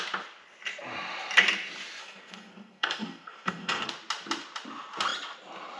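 A plastic 5-gallon coolant pail handled and hoisted: irregular clicks and knocks from the pail, its handle and spout. Near the end the coolant starts pouring into the truck's cooling system.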